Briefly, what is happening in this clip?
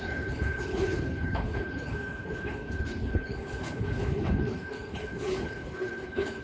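Loaded covered hopper cars of a grain unit train rolling past at a grade crossing: a steady heavy rumble of wheels on rail with frequent irregular clanks and clatter. A single steady high tone sits above it without a break.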